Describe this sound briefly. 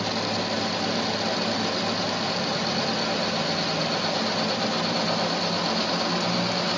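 Metal lathe running steadily while a cutting tool turns down a welded steel CV axle shaft.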